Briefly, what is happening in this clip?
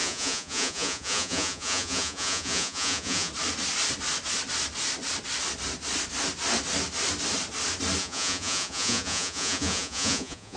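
Rubbing on a painted panel: a sponge and bare hand scrubbing back and forth in quick, even strokes.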